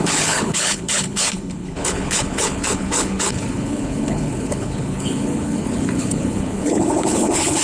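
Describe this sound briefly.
Many short clicks and rattles of screws and plastic body panels being worked off the underside of a Yamaha NMAX scooter with a cordless drill-driver, with some scraping.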